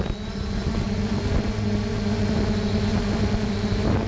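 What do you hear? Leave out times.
Camera drone's electric motors and propellers humming steadily in flight: a low hum with a faint high whine, shifting a little in pitch now and then, with wind buffeting the microphone.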